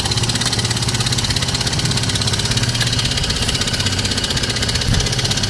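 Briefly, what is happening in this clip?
A small boat's engine idling steadily with a low hum.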